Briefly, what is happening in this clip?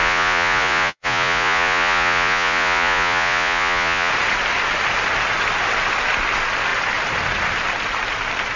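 Audience applauding steadily.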